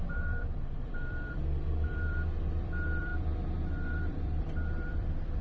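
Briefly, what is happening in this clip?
Heavy diesel engine of a large wheel loader running under load with a deep, steady drone.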